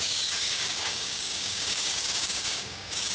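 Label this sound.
refrigerant leak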